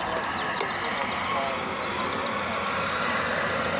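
Small gas-turbine engine of a radio-controlled scale Vampire jet whining in flight, growing a little louder and rising in pitch near the end as the model comes closer. A single sharp click a little under a second in is the loudest sound.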